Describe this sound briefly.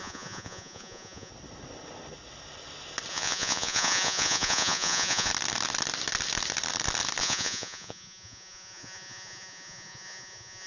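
Consumer ground-fountain fireworks spraying sparks with dense, rapid crackling.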